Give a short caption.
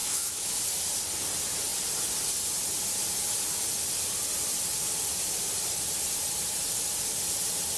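Paint robot's spray head hissing steadily as it sprays paint inside a car body in a paint booth.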